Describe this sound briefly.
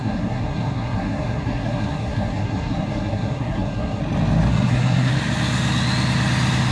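Straight-piped 2006 Duramax LBZ 6.6-litre V8 turbo-diesel (4-inch straight pipe to a 7-inch tip) idling.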